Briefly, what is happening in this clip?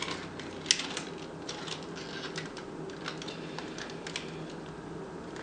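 Cardboard and plastic packaging being handled: scattered taps, clicks and rustles as a boxed CPU cooler is unpacked and lifted out.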